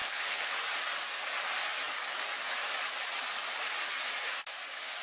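Diced potatoes and pork belly sizzling steadily in a hot wok as they are stir-fried in oil and soy sauce. The sizzle cuts out for an instant near the end, then carries on.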